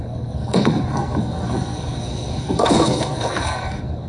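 A bowling ball lands on the lane less than a second in, and about two seconds later hits the pins with a sharp crash that rings on briefly. It is a televised match heard through a TV's speaker.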